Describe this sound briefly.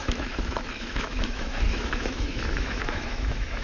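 2019 Santa Cruz Bronson mountain bike ridden along a rough dirt trail: steady tyre noise over a low rumble.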